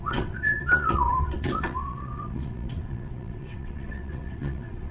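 A person whistling a short wavering tune for about two seconds, with a few sharp metallic clicks from a wrench working a water filter fitting. A low steady hum runs underneath.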